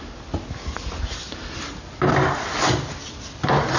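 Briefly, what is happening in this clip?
Drywall knife scraping through joint compound against the edge of a mud pan, loading the blade.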